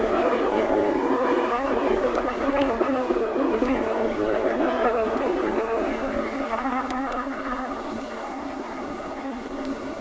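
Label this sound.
steam train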